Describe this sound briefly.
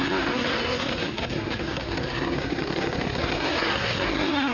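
Dirt bike engine running hard, its pitch rising and falling over and over as the rider revs and shifts, heard from a helmet camera with steady wind noise underneath.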